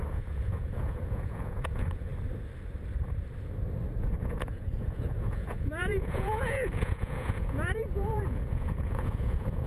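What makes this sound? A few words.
wind noise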